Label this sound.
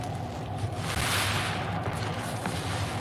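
sponge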